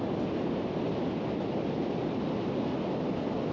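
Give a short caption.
Rough sea surf breaking on the beach, with wind on the microphone: a loud, steady rush of noise with no distinct events.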